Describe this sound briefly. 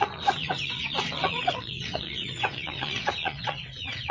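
Flock of kampung chickens clucking and calling continuously, a dense chorus of many short, high calls.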